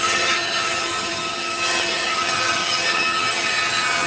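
Table saw running and ripping an edge-glued board lengthwise to width, the blade cutting steadily through the wood.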